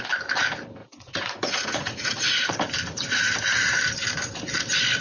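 Recorded crunching, chewing sounds from the Radio Flyer Blaze interactive riding horse, set off by a toy carrot held to its mouth. They come in short choppy bursts, with a brief pause about a second in.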